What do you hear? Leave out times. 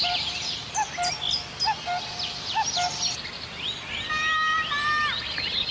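Woodland birdsong: many birds chirping together.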